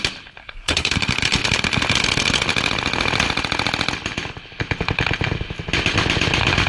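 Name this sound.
bangs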